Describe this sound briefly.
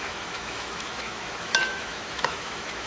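A man slurping cold ramen noodles with chopsticks.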